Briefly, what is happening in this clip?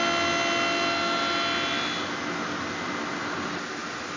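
Sliding table saw running.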